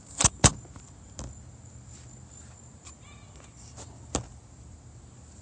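Two loud knocks about a quarter second apart near the start as the phone is set down on a wooden bench, then a couple of softer knocks, over a steady high-pitched insect buzz.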